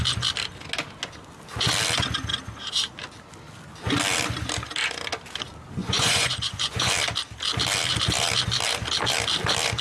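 Pit bike's single-cylinder engine being kick-started over and over, turning over in short cranking bursts every second or two without catching. The ignition isn't sparking, so it won't fire.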